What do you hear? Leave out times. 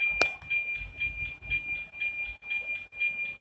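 NOAA 19 weather-satellite APT signal demodulated by the SDR receiver: a steady high tone near 2.4 kHz pulsing in a fast, even beat, the tick-tock of the image lines being received. A few sharp clicks cut through it.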